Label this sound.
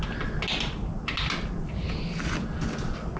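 motorcycle seat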